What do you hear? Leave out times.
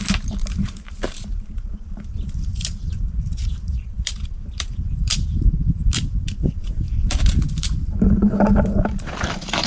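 Crunching and crackling of dry twigs and brush being handled.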